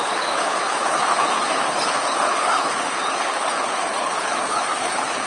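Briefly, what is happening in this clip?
Steady outdoor background noise.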